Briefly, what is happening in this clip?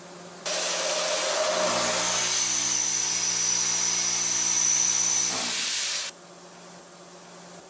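Hwacheon SIRIUS-UZ vertical machining center face milling steel: the built-in motor spindle and face mill cutting with a steady machining noise and a high thin whine. The sound breaks off abruptly between several passes, and two stretches are quieter, one building gradually.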